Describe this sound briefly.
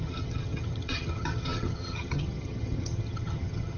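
Close-up eating sounds: chewing, and fingers working a piece of kulcha through curry in a steel bowl.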